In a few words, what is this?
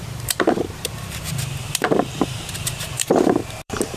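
knife cutting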